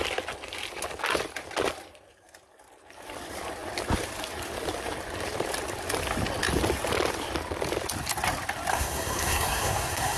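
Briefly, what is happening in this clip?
Bicycle ride heard from a handlebar-mounted phone: a steady rumble of tyres on rough pavement, with sharp knocks and rattles from bumps.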